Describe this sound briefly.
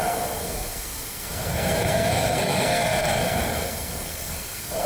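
Slow, deep breathing held in downward facing dog.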